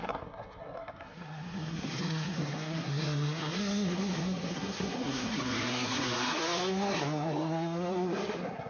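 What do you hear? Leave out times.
Škoda Fabia rally car driven hard at full race speed, its engine note climbing steeply through the gears and dropping back at each shift and lift, over several passes.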